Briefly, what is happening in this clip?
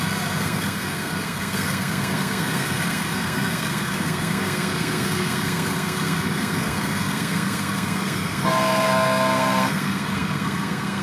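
Heavy farm machinery engines running steadily.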